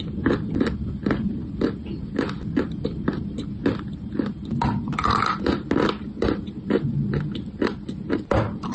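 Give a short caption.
Chalk being bitten and chewed close to the microphone.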